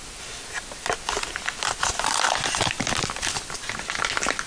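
Clear plastic bag crinkling as sunglasses wrapped in it are lifted out of a hard glasses case: a dense run of crackles starting about half a second in, busiest in the middle, dying away just before the end.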